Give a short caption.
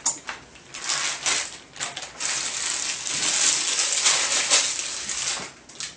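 Plastic packaging bag crinkling and rustling in irregular spells, along with paper and cardboard packing being handled, as a laptop's power cord is unwrapped. There are a few light knocks.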